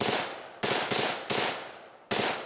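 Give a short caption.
Full-auto Bushmaster AR-15 in 5.56 firing burst after burst, each trailing off in echo.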